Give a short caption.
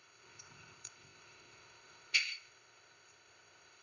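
Small stainless-steel bowls, a glass dish and a spoon clinking and knocking against a steel plate as dishes of apple halwa are set down.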